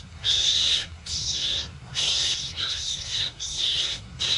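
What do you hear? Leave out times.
Mongoose lure call.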